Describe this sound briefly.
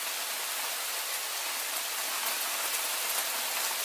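Steady rain falling, an even, dense hiss of drops.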